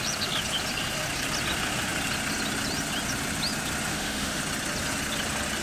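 Engine of a trackless road train (park tourist train) running steadily as it drives along, with birds chirping.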